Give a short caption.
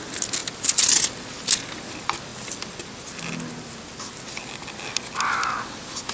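Kittens scuffling and batting at a cat-teaser toy on dirt and dry leaves: scattered rustles with sharp, high rattling clicks.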